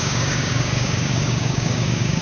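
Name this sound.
motor vehicle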